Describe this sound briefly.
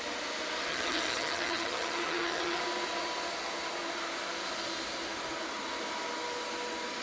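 Airbus A350's Rolls-Royce Trent XWB jet engines running at taxi power, a steady rushing whine with several held tones.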